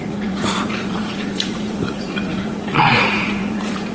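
Close-up eating sounds of a person chewing and sucking snow crab meat in garlic-butter sauce: small wet clicks and smacks, with one louder sound falling in pitch about three seconds in, over a steady low hum.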